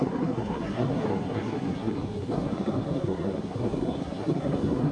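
Jet aircraft's engines, a loud, steady rumble with a faint high whine above it, cut off abruptly at the end.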